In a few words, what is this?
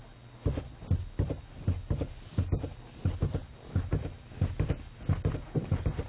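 car pedals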